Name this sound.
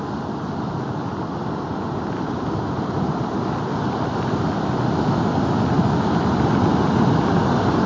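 ocean surf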